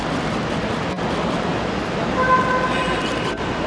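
Steady traffic noise, with a vehicle horn held for about a second a little past the middle.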